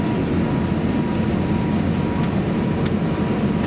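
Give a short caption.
Steady cabin noise inside an Airbus A350-900 airliner in flight on its descent: a low, even roar of airflow and engines.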